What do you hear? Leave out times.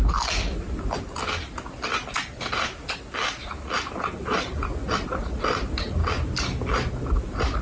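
Close-up crunching and chewing of raw cucumber: repeated crisp bites and wet chewing at an irregular pace.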